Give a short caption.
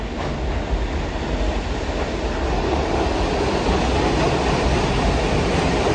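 New York City subway train approaching along the tunnel and pulling into the station, its rumble and the clatter of wheels over rail joints growing steadily louder as it arrives.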